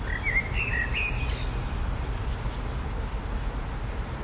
Stadtpark, Graz, Österreich - Startpark Graz Pont Morning
Stadtpark in Graz, close to the Glacisstraße (B67)
morning recording, water supply system of pont, no people, far street noise, birds, ducks, doves